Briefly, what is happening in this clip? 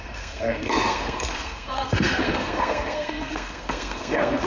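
Tennis balls struck by rackets and bouncing on an indoor hard court, irregular knocks throughout, echoing in a large hall, with a few short high squeaks.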